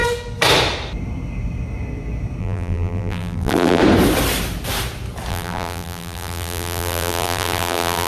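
A loud thud about four seconds in as a projector screen's nylon carrying bag lands on the floor, echoing in a large hall. A short clatter comes near the start, and rustling handling noise follows the thud.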